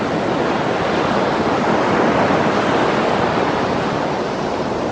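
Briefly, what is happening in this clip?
Heavy surf breaking over black lava rocks in a strong swell.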